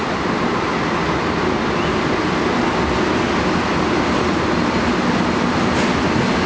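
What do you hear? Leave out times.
Freight train wagons rolling past, a steady rumble and rattle of wheels on rails.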